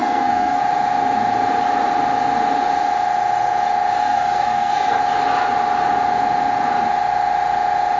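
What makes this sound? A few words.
pressure washer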